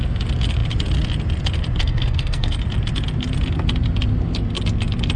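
Quick, irregular clicking and rattling of small plastic and metal parts as an accessory mount is fitted and screwed onto a motorcycle's handlebar area by hand, over a steady low rumble.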